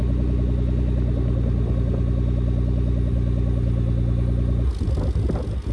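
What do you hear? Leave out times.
The twin-turbo V6 of a 1995 Nissan 300ZX, fitted with a 3-inch exhaust and test pipes, idling steadily and loudly at the tailpipes.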